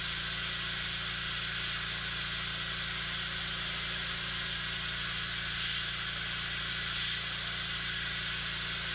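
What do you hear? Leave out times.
Pressure washer running, its jet spraying steadily onto grimy, algae-covered stone paving slabs to strip the dirt off, with the machine's steady hum underneath.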